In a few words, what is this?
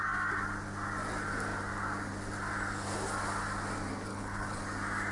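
electrical arcing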